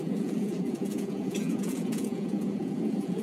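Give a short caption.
Airbus A320 cabin noise heard from a passenger seat: the steady rumble of the engines and airframe moving on the ground, with scattered light ticks and rattles.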